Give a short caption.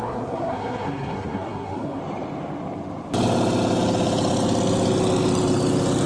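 Aircraft engines during a departure.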